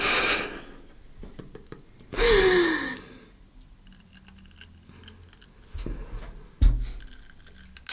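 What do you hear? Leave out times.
Close-miked biting of a raw garlic clove.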